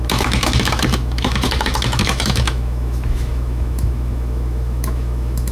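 Typing on a computer keyboard: two quick runs of keystrokes, each about a second long with a brief gap between them, followed by a few single clicks.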